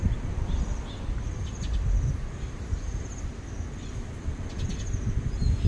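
Insects chirping in short, high, pulsing trills that repeat about once a second, over a steady low rumble.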